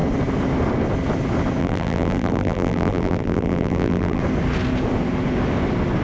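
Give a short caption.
Motorcycle engine running at a steady cruising speed, its even drone mixed with heavy wind noise on the microphone.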